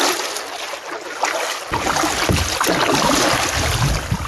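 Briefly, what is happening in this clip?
Kayak paddle strokes.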